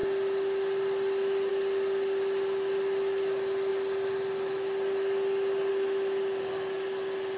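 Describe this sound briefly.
Electric drill running continuously with a steady whine as it bores into a Defiant deadbolt's lock cylinder, heard through the closed door.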